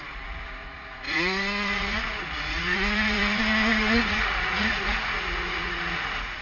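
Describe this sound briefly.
Dirt bike engine revving up and down through the gears.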